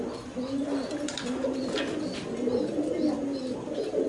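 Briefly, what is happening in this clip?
Several domestic fancy pigeons cooing, their repeated low coos overlapping continuously.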